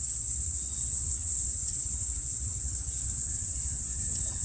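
Insects chirring steadily in a high-pitched, unbroken band over a low background rumble; no distinct tool or engine sounds stand out.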